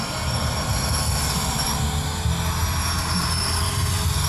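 Cordless battery grass trimmer, a Makita replica with a small cutting blade, running as it cuts through weeds, with a high wavering whine over a low rumble.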